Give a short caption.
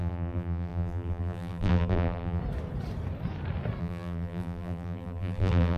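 Aerial fireworks shells bursting.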